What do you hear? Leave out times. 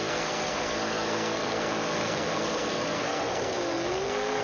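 Drag-racing Chevy Nova SS doing a burnout: engine held at high revs with the rear tires spinning on the pavement.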